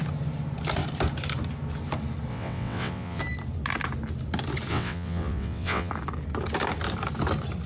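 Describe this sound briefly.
Green grapes and mandarin oranges being dropped and set into a clear plastic food container, making irregular light clicks and knocks against the plastic, over a steady low hum.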